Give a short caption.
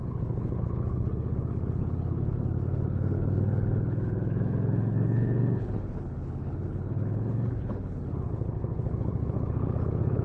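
Kawasaki VN800 Drifter's V-twin engine running on the move.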